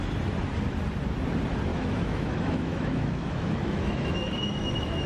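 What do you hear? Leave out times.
Steady street traffic noise, a continuous rumble of passing vehicles.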